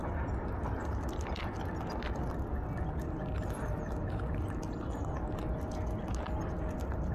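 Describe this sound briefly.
An Alexandrine parakeet feeding at a window-sill feeder.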